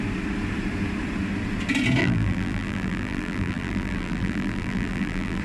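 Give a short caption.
A steady mechanical hum with a low drone and an even hiss, under a wok of fish soup at a rolling boil.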